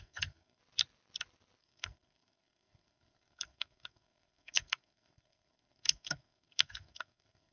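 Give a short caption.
Keys being pressed on a Redragon mechanical keyboard: sharp clicks in irregular runs of typing, broken by short pauses.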